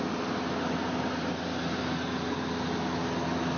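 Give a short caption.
Cabin noise of a Cessna 172SP in flight: its four-cylinder Lycoming engine and propeller make a steady drone with the rush of air over the airframe.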